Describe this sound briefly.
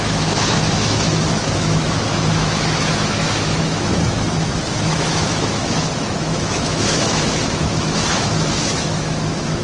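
A boat's engine running steadily with a low hum, under gusting wind on the microphone and the wash of waves.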